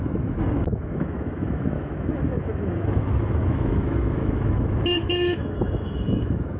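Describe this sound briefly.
Motorcycle riding along, with a steady rumble of engine and road noise.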